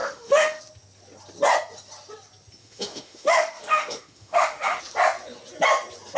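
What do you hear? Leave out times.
Piglets calling restlessly: quick clusters of short, high-pitched grunts and squeals, broken by brief pauses.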